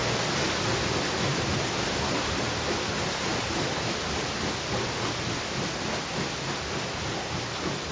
enscherange, rackesmillen, mill wheel
At the mill wheel. The sound as the stowed water floats into the mills wheel room and starts to move the wheel.
Enscherange, Rackesmillen, Mühlenrad
Am Mühlrad. Die Gräusche des gestauten Wassers wie es in die Mühle fliesst und das Mühlrad beginnt anzutreiben.